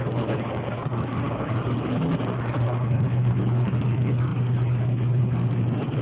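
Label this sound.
truck engine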